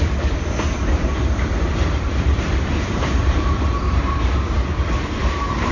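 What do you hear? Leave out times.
R32 subway cars rolling past on elevated track.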